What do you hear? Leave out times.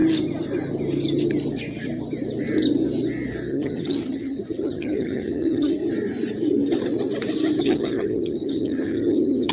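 A flock of domestic fancy pigeons cooing together in a continuous overlapping murmur, with many short high chirps and occasional wing flaps and clicks over it.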